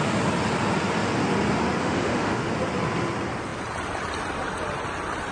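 Steady rushing noise of floodwater flowing, dropping a little in level about three and a half seconds in.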